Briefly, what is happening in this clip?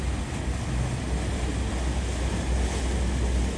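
Steady low rumble of a motor yacht's engines under way, mixed with water wash and wind buffeting the microphone.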